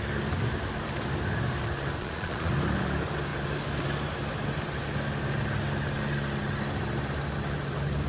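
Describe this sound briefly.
Sherp amphibious ATV's diesel engine running steadily under load as its big low-pressure tyres churn through shallow water, with constant splashing and sloshing.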